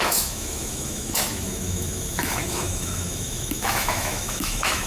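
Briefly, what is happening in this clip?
Irregular footsteps scuffing and crunching on dry ground, with a steady high-pitched drone of insects such as crickets underneath.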